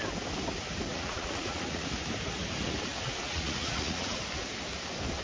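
Sea surf breaking and washing up a beach in a steady rush of noise, with wind buffeting the microphone.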